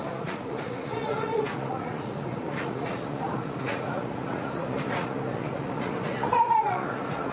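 A baby's voice: a short hum about half a second in and a brief falling whine near the end. Underneath are a steady background hum and scattered small clicks.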